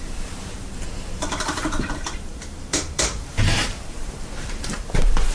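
Sheets of paper being handled and set down on a table: rustling with a few light knocks and taps.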